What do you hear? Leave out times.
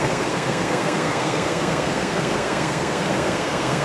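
Water rushing steadily down a small rocky cascade in a stream, a constant, even noise of white water pouring over boulders.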